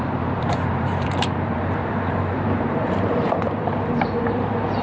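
Fuel nozzle and filler cap being handled at a car's filler neck after refuelling: a few irregular plastic and metal clicks and scrapes, the sharpest about three and a half seconds in, over a steady low hum.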